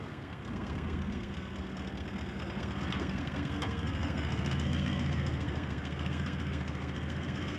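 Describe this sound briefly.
Toyota LandCruiser 76's engine running steadily at low revs as it crawls over a deeply rutted, washed-out dirt track.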